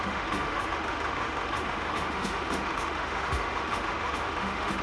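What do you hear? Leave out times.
Tractor engine running steadily with a regular knocking beat.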